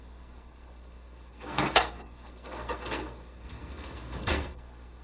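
Kitchen drawer being rummaged through, utensils clattering, with a sharp clack about two seconds in and softer rattles a second and two and a half seconds later.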